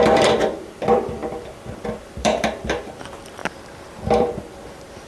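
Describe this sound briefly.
Pliers working a small retaining pin on a tumble dryer's steel drum-bearing cover: irregular metallic clicks and scrapes as the pin is gripped and bent straight.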